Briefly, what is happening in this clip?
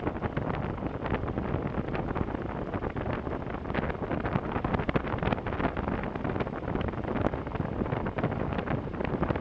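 Wind buffeting the camera microphone of a motorcycle riding along a gravel road, mixed with the bike's engine and the tyres on loose gravel, a steady rushing noise with constant fine crackle.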